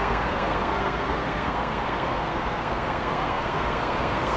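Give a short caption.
Steady rumble and roar of jet engines from cargo airliners taxiing at low power, with a faint whine.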